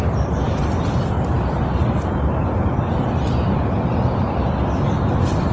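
Steady low outdoor background rumble with a few faint clicks.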